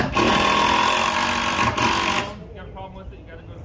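A power tool runs close by in one loud burst of about two and a half seconds, with a brief dip near the two-second mark, then stops.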